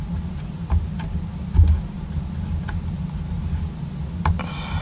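Soldering iron melting solder into flux on an 18650 battery terminal: a few faint ticks and crackles over a steady low hum, with a dull knock about two seconds in. Near the end comes a short high tone with several overtones, lasting about half a second.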